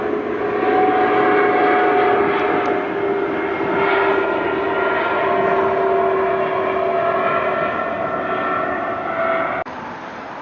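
Jet engines of a twin-engine widebody airliner climbing out at takeoff power overhead: a steady roar with several held tones that slowly fall in pitch. About nine and a half seconds in, the sound cuts off abruptly to a quieter, more distant roar.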